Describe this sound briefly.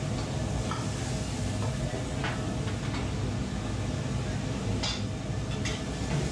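Stir-frying in a wok on a restaurant wok range: food sizzling over a steady rush of burner and extraction-hood noise, with a few sharp clinks of metal on the wok.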